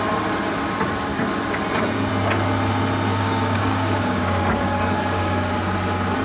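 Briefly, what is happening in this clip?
Komatsu PC210 crawler excavator's diesel engine and hydraulics running under load as it digs and lifts soil, the tone dipping and rising with the work. A few sharp knocks are heard along the way.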